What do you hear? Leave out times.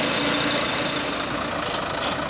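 A small engine running steadily.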